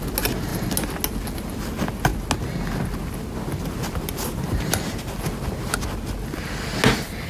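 Light, scattered metallic clicks and taps as fabric is pushed into the channel of a gold metal kiss-clasp purse frame with a small tool, with a sharper click near the end.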